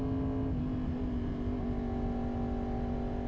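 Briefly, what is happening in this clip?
A 2022 Yamaha R1's crossplane inline-four running through a raw SC-Project exhaust while ridden, its revs rising and falling.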